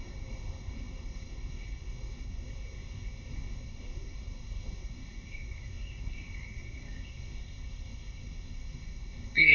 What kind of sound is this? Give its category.
Soundscapes > Nature